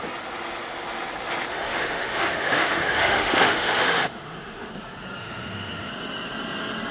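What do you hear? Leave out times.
Electric motors and gear drives of 1/10-scale RC trail trucks whining, with tyres working over loose dirt, getting louder as a truck approaches.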